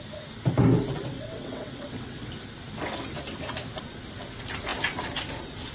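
Kitchen tap running into a stainless-steel sink while hands are rinsed and rubbed under the stream, with irregular splashing from about two and a half seconds in. A single dull thump about half a second in is the loudest sound.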